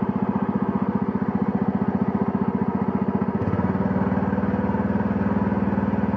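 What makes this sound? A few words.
boat engine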